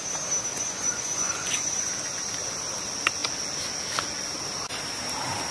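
Insects droning in one steady high-pitched note, with a few faint sharp clicks.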